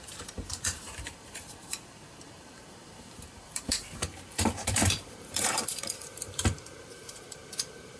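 Light clicks and taps of needle-nose pliers and a small sheet-metal part being handled: a few in the first two seconds, then a busier run of clicks from about four to seven seconds in.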